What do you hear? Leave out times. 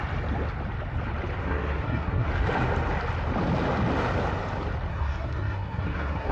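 Asian elephants moving in a muddy pool, water sloshing and splashing, with wind rumbling on the microphone.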